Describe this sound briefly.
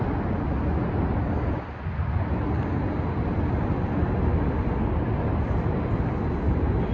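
Steady city noise.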